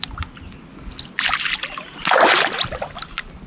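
Hooked bluegill splashing at the water's surface while it is reeled in, in two short bursts with the second louder, then a single sharp click.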